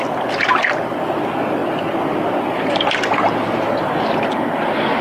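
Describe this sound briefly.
A hooked fish splashing at the water surface in several short bursts, over a steady hiss.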